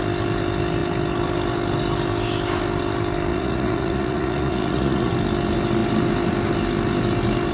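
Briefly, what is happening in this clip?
Aquarium air pump humming steadily, with air bubbling through the water of a goldfish bowl.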